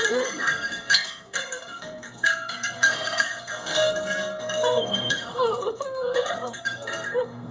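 Puppies pawing and jumping against a metal wire exercise pen, the bars rattling and clinking repeatedly, mixed with high whines from the puppies.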